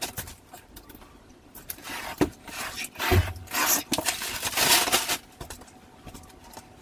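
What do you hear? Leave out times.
Hand work on drywall: irregular scratching, scraping and light tapping.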